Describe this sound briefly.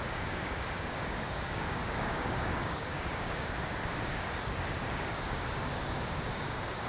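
Steady rush of wind and airflow over an electric Sonex Xenos motorglider in flight, heard at the tail, with a few slight swells in strength. No distinct motor whine stands out from the rush.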